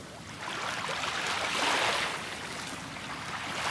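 Small sea waves washing onto a pebble-and-shell shore, the surf noise swelling and easing, loudest about two seconds in.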